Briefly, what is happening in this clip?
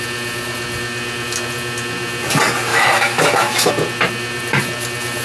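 Steady electrical hum.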